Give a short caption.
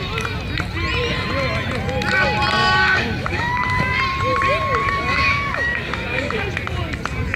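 Several high-pitched voices, children and spectators, shouting and calling out across an open sports field, overlapping and unscripted.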